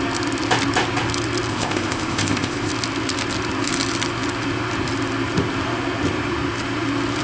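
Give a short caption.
A RAW cigarette rolling machine being rolled back and forth by hand: the apron scratches and rustles over the rollers around the tobacco.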